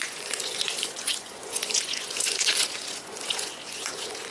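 Soft, sticky purple glitter putty being squeezed and kneaded by hand, making irregular small wet clicks and crackles, the sharpest about two and a half seconds in.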